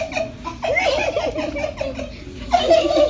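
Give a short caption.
Made-up laughter in a dainty, high-pitched 'lady having her tea' style, from a woman and a group of children copying her. It comes in about seven short bursts of rapid 'ha-ha' pulses with brief breaks between them.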